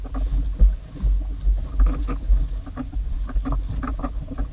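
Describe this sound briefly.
Gusty low rumble and a steady low hum on a boat's deck.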